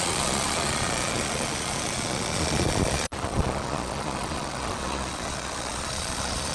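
Steady wind buffeting and rumble from riding a motorcycle, the rush of air on the microphone mixed with the engine and road noise. It breaks off for an instant about three seconds in, then carries on the same.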